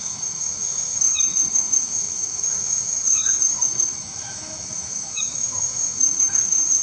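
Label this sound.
bird-of-paradise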